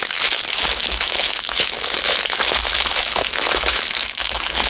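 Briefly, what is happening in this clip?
Plastic bags of diamond-painting drills crinkling and rustling as they are handled and shuffled, a continuous crackle full of small sharp clicks.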